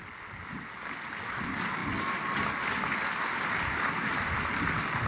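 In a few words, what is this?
crowd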